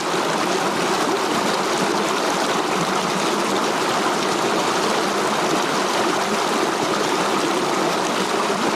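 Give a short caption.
Mountain stream rushing and splashing over boulders in small cascades, a steady, unbroken rush of water.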